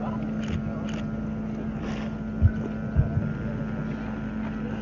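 Open-air ambience with a steady low hum and wind rumbling on the microphone, broken by two dull low thumps a little past the middle.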